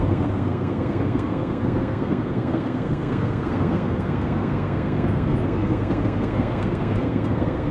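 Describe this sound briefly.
Private bus driving along a town road, heard from a window seat: a steady engine drone mixed with road and wind noise coming in through the open window.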